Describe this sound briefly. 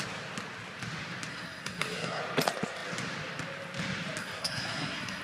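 Basketball bouncing and thudding on a wooden gym court during a pickup game, in scattered impacts, with players' voices talking in the background.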